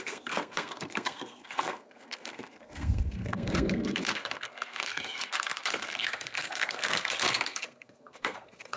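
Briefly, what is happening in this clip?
Toy packaging being opened by hand: crinkling, crackling plastic and cardboard being pulled and torn, with many sharp clicks.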